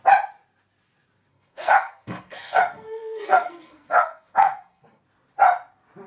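Dog barking repeatedly, about eight short, sharp barks at uneven intervals.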